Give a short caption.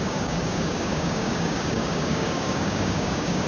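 Steady rush of a waterfall and white-water creek, a constant noise with no breaks.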